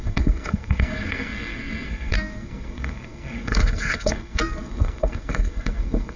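Handling noise as the recording camera is moved and repositioned: irregular clicks and taps with brief rubbing, the sharpest tap about two seconds in.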